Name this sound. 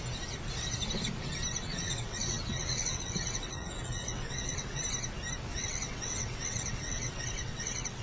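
kestrel chick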